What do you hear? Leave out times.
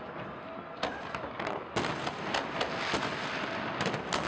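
Fireworks display: a dense, unbroken barrage of aerial shell bursts, many sharp bangs in quick succession over a continuous crackling rumble.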